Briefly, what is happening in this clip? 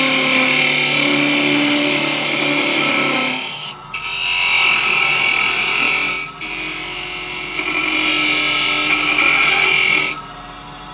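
Parting tool cutting into a spinning wooden blank on a wood lathe: a scraping cut with a pitched ring, in several passes with short breaks.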